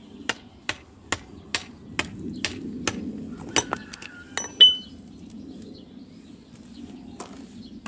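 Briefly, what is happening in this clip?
Hatchet chopping kindling on a stone block.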